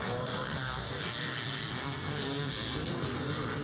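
Off-road motorcycle engines revving as the riders accelerate away, several engine notes rising and falling over each other and slowly fading.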